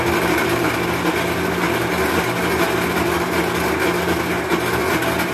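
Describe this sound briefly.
Electric mixer grinder (mixie) running, grinding roasted peanuts into a coarse chutney.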